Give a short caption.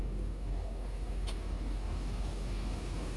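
The box truck's 5.7-litre 350 V8 gasoline engine idling steadily with a low rumble.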